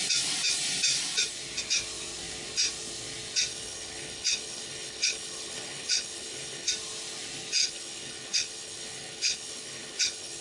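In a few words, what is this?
model steam engine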